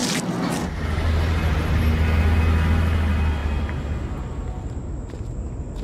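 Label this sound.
footsteps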